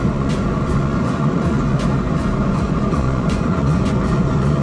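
Z Grills 1000-series pellet grill at start-up: its combustion fan runs steadily, blowing through the fire pot where the igniter has just lit the wood pellets, with scattered irregular clicks and crackles.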